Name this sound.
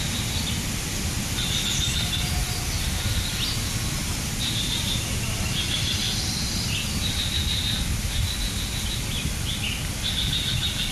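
wildlife calls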